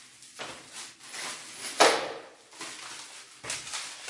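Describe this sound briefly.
Plastic packaging film rustling and crinkling in irregular bursts as it is pulled off door frame parts and crumpled by hand.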